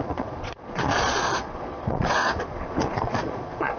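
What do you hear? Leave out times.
Clanks, clicks and creaks of boat hardware being handled, with a few short scraping sounds.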